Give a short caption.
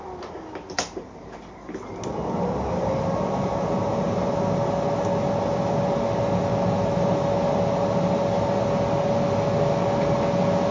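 Milling machine spindle motor winding down with a falling whine.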